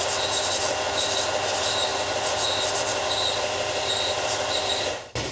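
Clarke 4-by-36-inch belt sander running while the end of a Micarta pick handle is sanded round on its belt: a steady machine hum with a light tick repeating about every two-thirds of a second. It cuts off abruptly shortly before the end.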